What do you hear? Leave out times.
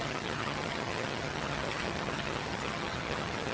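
Heavy rain falling steadily on trees, leaves and pavement: a constant, even hiss of rain.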